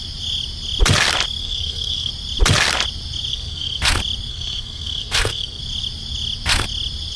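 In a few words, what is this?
rooster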